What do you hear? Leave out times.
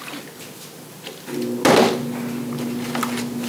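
A plastic water bottle partly filled with water, flipped and hitting the floor again and again.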